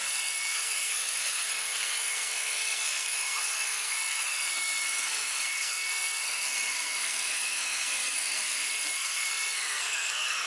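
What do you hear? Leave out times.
Reciprocating saw running flat out, cutting through a Christmas tree's trunk and branches with a steady high motor whine.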